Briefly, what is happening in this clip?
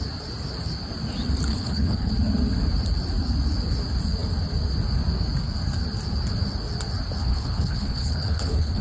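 Insects singing in one steady high-pitched drone that never breaks, over a low outdoor rumble.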